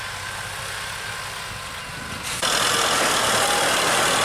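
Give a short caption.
Kubota M6040 tractor four-cylinder diesel engine running steadily under load while pulling a disc plow.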